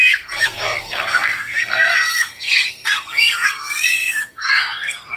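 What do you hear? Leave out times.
A herd of pigs squealing over one another, many loud overlapping squeals in quick succession.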